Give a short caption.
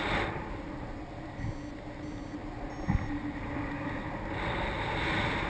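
Wind rushing over the microphone of a camera on a flying paraglider, swelling and easing in gusts.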